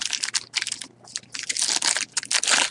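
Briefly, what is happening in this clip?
A Topps baseball card pack being torn open and the cards pulled out and handled: irregular tearing, crinkling and scraping of wrapper and card stock.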